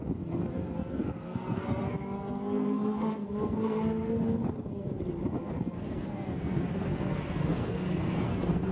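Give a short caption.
Honda Civic hatchback's engine revving hard, its pitch climbing and dropping again and again as the car is driven fast around a tight coned course.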